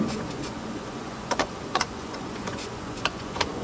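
A few scattered light clicks and taps as a hand handles the iDrive controller knob on the BMW's centre console.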